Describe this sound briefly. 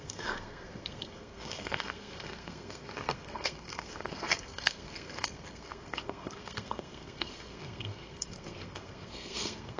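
A person biting and chewing kernels off an ear of Mexican street corn (elote): a string of small crisp crunches and clicks.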